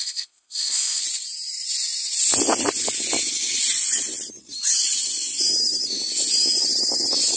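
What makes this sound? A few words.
bird chicks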